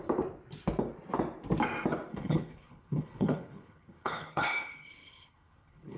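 Spoon and glass clinking and knocking as sugar is scooped from a glass canister into a glass measuring cup: a run of short knocks, with two ringing glass clinks about three and a half seconds in.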